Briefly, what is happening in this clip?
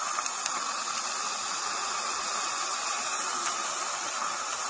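Steady hiss of dental suction running, with a few faint ticks.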